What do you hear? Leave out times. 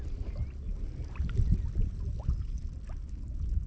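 Open-air waterside ambience.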